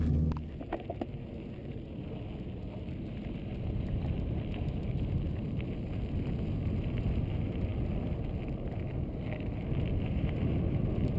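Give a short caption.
Mountain bike riding a sandy dirt singletrack: continuous rumble and rattle of tyres and frame on the trail, with wind on a bike-mounted camera's microphone, swelling and easing with speed.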